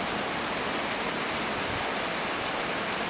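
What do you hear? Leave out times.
Steady rushing of a mountain stream and waterfall tumbling over rocks.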